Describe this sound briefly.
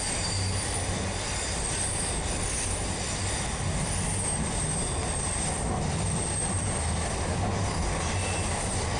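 Bombardier T1 subway train running through a tunnel, heard from inside the car. Under a steady low rumble.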